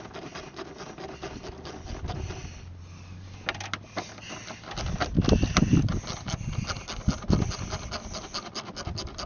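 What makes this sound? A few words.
ratchet wrench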